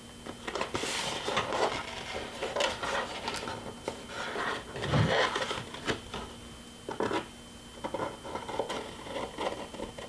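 Cardstock being pried and peeled up off a sticky Cricut cutting mat with a spatula tool: faint, irregular scraping, rustling and small ticks as the paper lifts from the mat.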